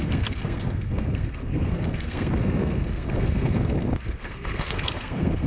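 Wind buffeting the microphone of a handlebar-mounted camera, mixed with the rattle and clatter of a mountain bike riding fast downhill over a dirt and rock forest trail.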